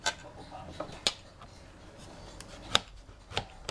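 Kitchen knife slicing a zucchini on a plate: a few sharp, irregular taps as the blade goes through and knocks the plate, the loudest about three seconds in.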